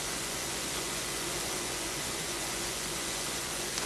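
Steady room noise: an even hiss with a low hum, and one faint click near the end.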